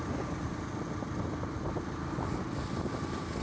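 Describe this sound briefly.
Motorcycle engine running steadily under way, with road and wind noise.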